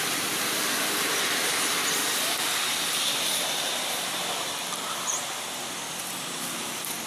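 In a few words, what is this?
ambient noise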